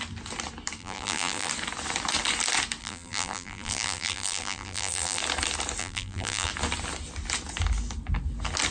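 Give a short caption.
Plastic mailer bag crinkling in irregular bursts as it is handled and opened by hand.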